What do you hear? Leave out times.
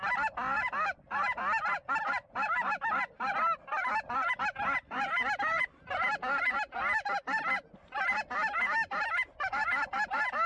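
A large flock of snow geese calling, many high, yelping honks overlapping in a continuous chorus.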